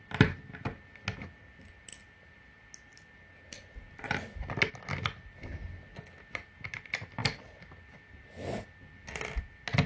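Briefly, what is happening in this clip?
Plastic Lego bricks clicking against each other and being pressed onto a baseplate, in irregular clusters of small sharp clicks with quiet gaps between them.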